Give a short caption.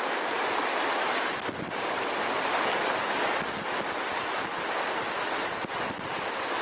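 Fast river current running over a rocky bed: a steady rush of flowing water.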